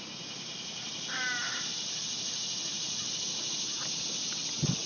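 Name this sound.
crow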